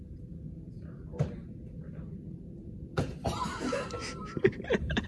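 Room hum with a sharp knock about three seconds in, then low voices or laughter and a quick run of light knocks near the end.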